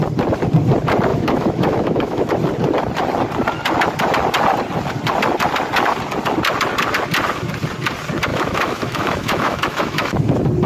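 Dense, irregular rattling of many dancers' ankle rattles (ayoyote seed-shell rattles) shaking as the group moves, over a low crowd murmur. The clicking is thickest about midway.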